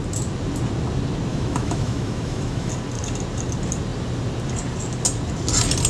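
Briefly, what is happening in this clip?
Scattered small metallic clicks and taps of fine hand tools and screws against the Kodak Retina IIIC camera's metal base casting.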